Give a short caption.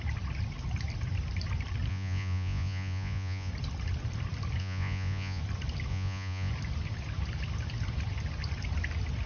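Pond waterfall: water splashing and trickling steadily into a pond.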